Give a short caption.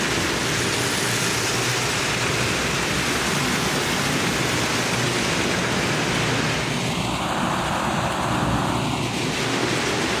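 Several Lionel O-gauge toy trains running on metal three-rail track, their motors and wheels making a steady, even whirring noise.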